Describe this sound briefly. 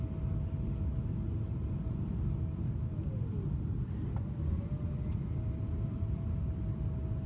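Cabin noise inside a Boeing 777-300ER on approach: a steady deep rumble of airflow and its GE90-115B engines.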